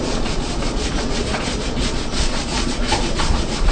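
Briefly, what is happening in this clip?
Small paint roller rubbing as it is worked in its tray and rolled over a drywall patch with wet shellac-based primer, a steady run of repeated rubbing strokes.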